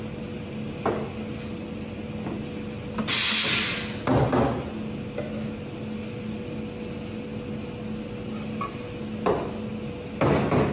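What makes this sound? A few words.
espresso machine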